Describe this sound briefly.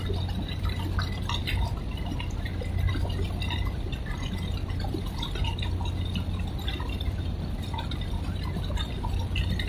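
Harbour water lapping against the quay wall in small, irregular splashes and drips, over a steady low hum.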